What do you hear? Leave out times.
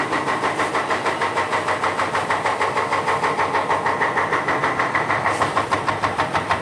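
Samsung top-load washing machine running with a rapid, regular knocking as its tub shakes about. The owner thinks something seems to have come loose.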